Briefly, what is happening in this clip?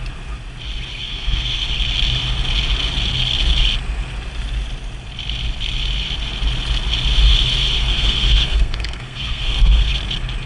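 Mountain bike descending a gravel trail at speed, heard from a helmet-mounted camera: wind buffeting the microphone over tyres rattling on gravel.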